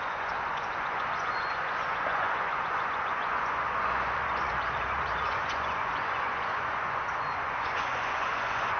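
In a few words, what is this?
birds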